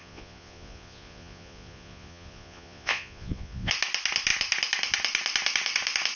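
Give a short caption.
A folding transformer cube being flipped through its folds by hand.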